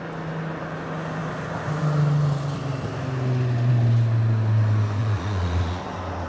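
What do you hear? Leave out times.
Engine noise passing by: a deep engine tone falls in pitch as a swell of rushing noise peaks.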